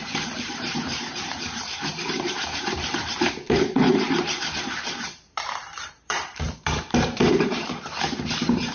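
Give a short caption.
Wire balloon whisk beating a thin spinach, egg and milk batter in a stainless steel bowl, the wires clinking and scraping against the metal.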